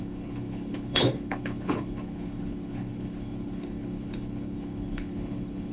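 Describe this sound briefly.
Steady low mechanical hum.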